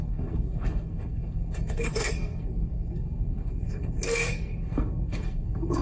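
Small hard objects being picked up and handled: a few short clinks and knocks, the two sharpest about two and four and a half seconds in, over a low steady hum.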